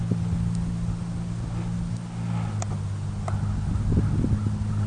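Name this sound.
hum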